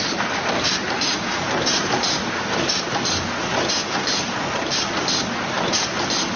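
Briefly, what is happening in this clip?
Automatic three-sided two-wire crimping machine (WPM 038F) running.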